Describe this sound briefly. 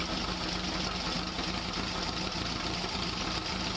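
Air-cooled VW Beetle flat-four engine idling steadily, all four cylinders firing, fed with hydrogen from an onboard electrolysis generator.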